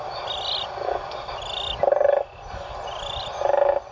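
Whooping crane chick peeping in short high notes, roughly once a second. A lower, rattling brood call sounds twice, about two seconds in and near the end; it is the calming call that chicks take as a cue to settle.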